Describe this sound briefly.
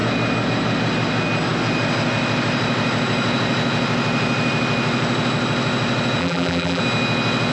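Ship's engine room with the main engines running: a loud, steady mechanical drone with constant high-pitched whines over it.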